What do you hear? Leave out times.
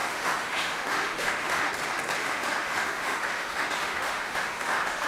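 Audience applauding.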